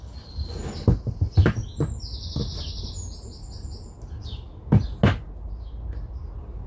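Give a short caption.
A small bird chirping.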